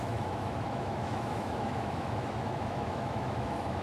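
Steady hum and hiss of a room fan running, with no change throughout.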